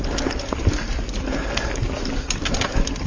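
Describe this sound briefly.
Niner RIP 9 full-suspension mountain bike rolling fast over a dirt singletrack, its frame and parts rattling with frequent irregular clicks and knocks over a steady low rumble.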